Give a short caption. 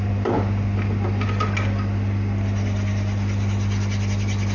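A brush scrubbing the bare CPU pads of an engine control module's circuit board.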